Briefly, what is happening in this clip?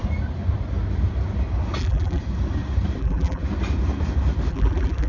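Freight cars (covered hoppers, a boxcar and tank cars) rolling past at close range: a steady rumble of wheels on rail with clickety-clack, a few sharp clanks and brief high wheel squeals.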